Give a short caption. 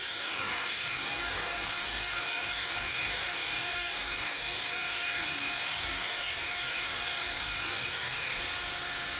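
1974 Cushman Trackster tracked vehicle's engine running steadily under way, its pitch rising and falling slightly as the machine crawls along.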